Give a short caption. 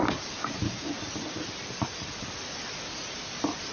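Thumps and rustles of a hand digging tool working forest soil and leaf litter to dig out a termite mushroom.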